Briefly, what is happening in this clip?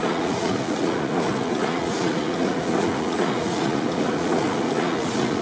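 600 HP Snow pipeline compressor engine, a slow-running four-stroke gas engine with two double-ended, double-acting cylinders, running steadily.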